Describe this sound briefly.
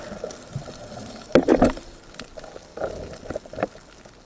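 Underwater sound of a night dive, heard through the submerged camera: muffled water noise and soft bubbling.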